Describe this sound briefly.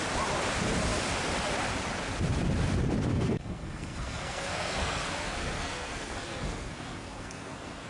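Wind buffeting the microphone over small sea waves washing against the shore, rising and falling in gusts.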